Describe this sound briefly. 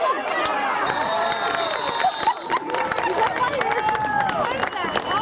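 Crowd of sideline spectators chattering and calling out, several voices overlapping.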